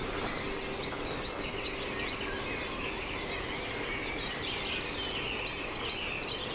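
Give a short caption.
Several birds singing together at sunrise, a dawn chorus: repeated high chirping notes.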